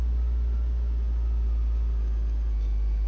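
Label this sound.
rumble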